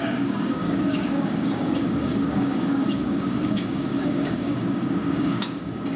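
Steady rumble of a commercial gas wok burner, with a steel ladle clinking and scraping against the steel wok a handful of times as food is stir-fried.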